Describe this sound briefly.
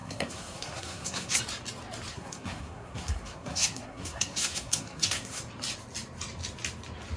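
Pembroke Welsh corgi's claws clicking and tapping on a wooden floor as it walks about, in irregular, light, quick clicks.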